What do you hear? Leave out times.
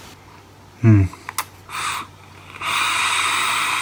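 A drag on a box-mod vape.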